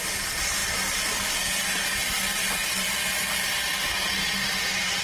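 Steady hiss of escaping steam from a narrow-gauge steam locomotive, growing a little louder, with a faint low hum under it.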